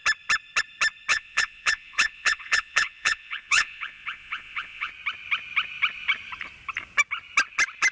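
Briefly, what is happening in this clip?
White-tailed eagle calling.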